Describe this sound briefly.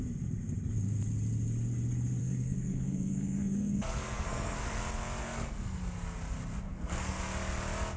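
Pure Stock dirt-track race car's engine heard from inside the cockpit, running hard.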